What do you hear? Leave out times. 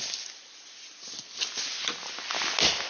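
Axe chopping wood.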